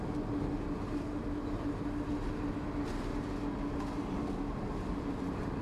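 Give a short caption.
Truck cab noise at highway cruising speed: a steady engine drone over tyre and wind rumble.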